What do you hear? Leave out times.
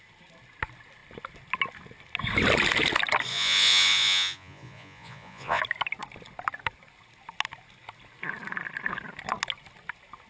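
Scuba regulator breathing underwater.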